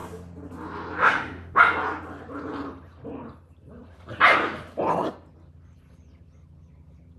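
Australian cattle dog (blue heeler) puppies barking in play: a run of short, sharp barks over the first five seconds or so, the loudest about two seconds and four and a half seconds in.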